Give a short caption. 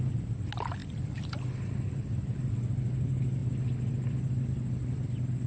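Irregular sloshes and splashes of shallow muddy water over a steady low hum.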